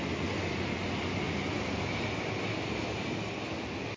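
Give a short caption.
Berlin U-Bahn train pulling out of an underground station: a rising motor whine as it gets under way.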